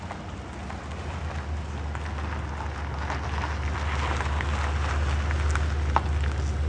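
Pontiac Aztek pulling up slowly on a gravel road: a low engine hum that grows louder as it approaches, with tyres crunching over the gravel. There is a sharp click near the end.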